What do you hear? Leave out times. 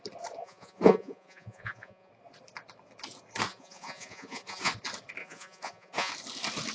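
Clear plastic card wrapper crinkling in the hands: irregular soft crackles and clicks.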